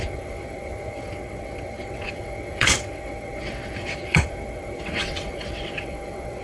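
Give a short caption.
Playing cards being handled and flourished: a few sharp card snaps and light ticks.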